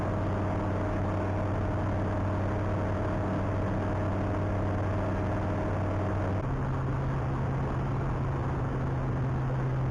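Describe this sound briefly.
Tecnam Astore's piston engine and propeller running steadily, heard inside the cockpit as a loud, even drone.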